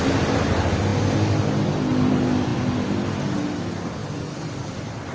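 Steady hum of traffic and a running vehicle engine, growing fainter about three seconds in.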